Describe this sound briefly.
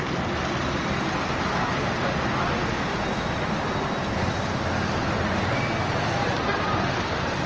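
Steady street traffic noise: the engines of cars and a city bus in slow traffic.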